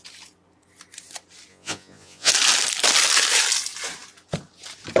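Plastic wrapper of a trading-card pack crinkling for about two seconds as it is handled, with a few soft taps of cards on the table mat before and after.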